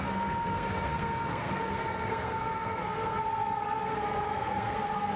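BNSF diesel freight locomotives passing close by, engines running loud, with a steady high-pitched tone over the rumble that sinks slightly in pitch as they go by.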